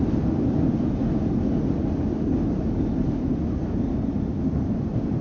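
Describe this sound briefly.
Inside a CTA Blue Line 2600-series rapid-transit car running at speed: a steady rumble of wheels on rail and traction motors.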